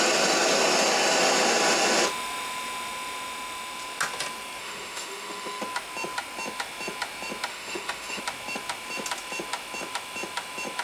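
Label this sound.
floppy disk drive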